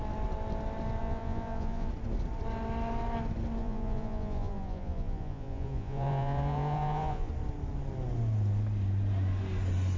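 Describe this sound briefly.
Mazda MX-5 Miata's four-cylinder engine pulling up a winding road, its note climbing slowly and dropping back several times as the throttle comes on and off. Steady wind and road noise come through the open top.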